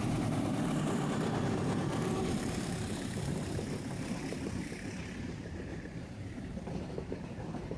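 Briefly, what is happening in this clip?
Loaded coal freight train passing through without stopping.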